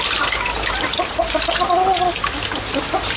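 Chicken clucking: a few short notes at the start, then a quick run of clucks about a second in that ends in one longer drawn-out note. Light splashing and clicks of hands working pig stomach in a steel bowl of water lie underneath.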